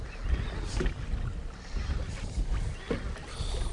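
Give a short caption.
Wind buffeting the microphone in an uneven low rumble, with waves lapping and slapping against the boat's hull in scattered short splashes.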